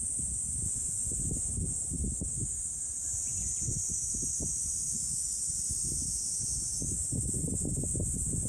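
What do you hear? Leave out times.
Cicadas buzzing in a steady, high-pitched, continuous drone, with irregular low rumbles of wind on the microphone.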